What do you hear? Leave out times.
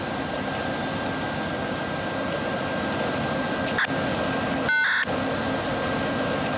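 Diesel locomotive engines of a GEXR freight train running loudly beside the platform, a steady dense rumble, as a VIA passenger train rolls up alongside and stops.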